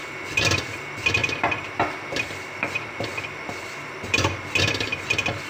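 Wooden spatula scraping and stirring a crumbly butter-and-flour roux around a metal pan, in a series of irregular strokes as the flour is cooked in the butter.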